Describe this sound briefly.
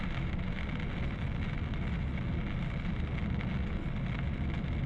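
Steady road noise inside a moving car: a low rumble of tyres and engine on a wet road, with rain on the windscreen.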